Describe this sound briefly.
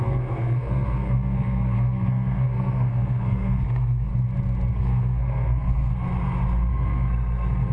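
Suzuki Swift Sport Stage 2's four-cylinder engine running hard under track driving, heard from inside the cabin over tyre and wind noise. The engine note changes pitch as the revs rise and fall through the corners and gear changes.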